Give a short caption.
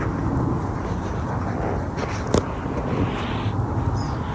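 Outdoor ambience.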